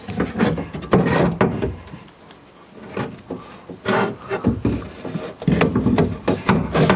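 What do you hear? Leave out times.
Metal window regulator arm knocking and scraping against the window glass's bottom channel inside a 1996 Ford F-150 door as it is slid into place: irregular clicks, knocks and rubbing.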